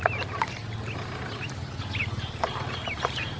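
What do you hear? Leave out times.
Ducklings dabbling and paddling in a shallow plastic basin of water: many small splashes and bill-taps.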